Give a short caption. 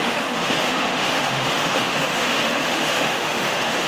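Heavy rain beating on a moving car's windshield and roof, heard from inside the cabin, with steady road noise from the tyres on the flooded pavement. The sound stays even and unbroken throughout.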